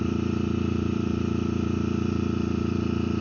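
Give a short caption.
Small air compressor feeding an airbrush, running with a steady hum while the airbrush sprays paint.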